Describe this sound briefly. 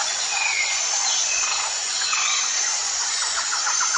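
Outdoor nature ambience.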